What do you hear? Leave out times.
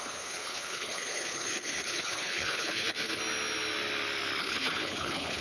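Walkera V450D03 electric RC helicopter sitting on the ground with its brushless outrunner motor and rotor still turning: a steady whirring hum whose pitch falls slowly as it spins down after landing.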